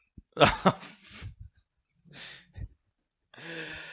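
A man's short breathy laugh, then a faint exhale and a longer sigh-like breath near the end, with quiet gaps between.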